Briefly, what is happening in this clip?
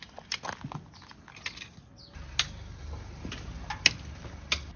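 Scattered light clicks and clinks, a few sharper ones standing out.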